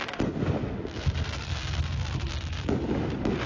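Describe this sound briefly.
Fireworks going off.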